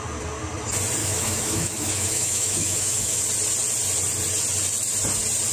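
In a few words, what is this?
tap water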